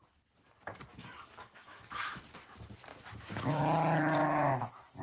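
Beagle puppies play-growling during a tug of war over a toy, with scuffling noises and one long, loud growl about three and a half seconds in.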